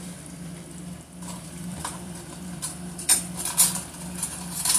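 Thick blended-tomato sauce simmering in a frying pan, popping and spitting in sharp crackles that come louder and more often from about three seconds in. A low pulsing hum runs underneath.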